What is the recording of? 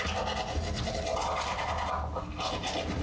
Sound effects > Human sounds and actions
HMNMisc brushing teeth MPA FCS2
Person brushing teeth